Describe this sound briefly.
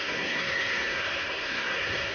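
Black & Decker Performance Helix hand mixer running steadily with its dough hooks kneading bread dough, a steady motor whine.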